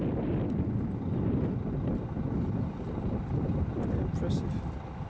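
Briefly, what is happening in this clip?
Wind buffeting the camera microphone.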